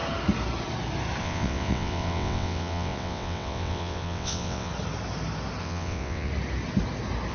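Street traffic noise: a steady low rumble of heavy vehicles' engines, with a few light knocks and a short high hiss about four seconds in.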